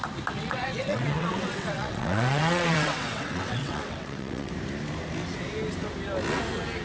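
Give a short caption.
Trials motorcycle engine running and being blipped as the rider works over the rocks and logs of the section, its pitch rising and falling sharply a few times and holding a steady note in between.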